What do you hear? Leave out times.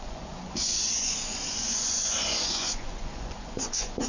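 Marker pen drawing on a flip-chart pad: one long steady scratch as a circle is drawn.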